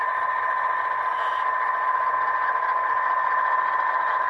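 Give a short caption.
Model diesel locomotives running along the track: a steady, even whine with a light rattle and a few faint clicks.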